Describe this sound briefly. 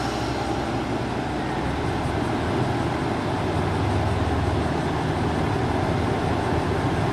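JR Shikoku 2000-series diesel-hydraulic train pulling out.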